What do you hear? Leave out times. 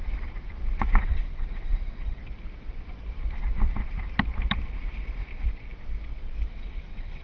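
Low, steady wind buffeting and trail rumble on a camera riding a mountain bike down a dirt trail.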